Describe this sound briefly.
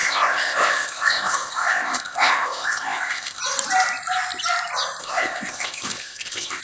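A flock of ducklings peeping without pause, many short high calls overlapping one another.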